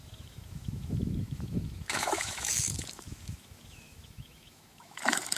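A hooked bass thrashing at the pond surface, splashing twice about three seconds apart as it is fought on rod and line. Wind rumbles on the microphone underneath.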